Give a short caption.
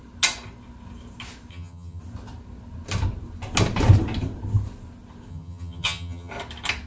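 Scattered metal clicks and taps of a bolt and hand tools being fitted at a minibike's engine mount.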